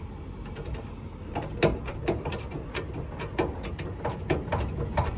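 Trail-A-Mate hydraulic jockey-wheel jack being pumped by hand to lift the car, its mechanism clicking rapidly and evenly at about four clicks a second, starting about a second in.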